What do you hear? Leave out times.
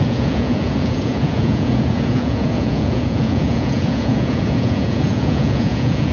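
Covered goods wagons of a freight train rolling past close by at a steady pace: a steady rumble and clatter of steel wheels on the rails.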